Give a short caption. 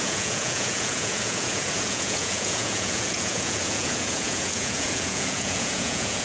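Small waterfall pouring into a rock pool in a mountain stream: a steady, even rush of falling water.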